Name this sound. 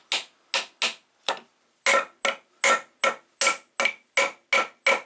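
mallet and hand saw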